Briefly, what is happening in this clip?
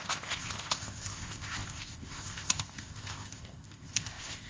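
Advent calendar packaging crinkling and rustling with scattered small clicks and taps as items are rummaged through and handled in a box, over a steady low hum.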